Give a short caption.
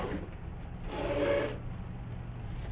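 A nearly 8-month-old baby vocalizing in three short high-pitched coos.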